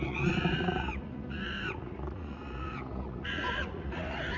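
Chimpanzees calling from their cage: a series of about five short, high hooting cries.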